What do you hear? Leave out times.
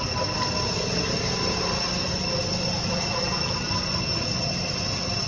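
Steady high-pitched drone of insects in two even tones, over a low steady rumble, with a few faint short chirps.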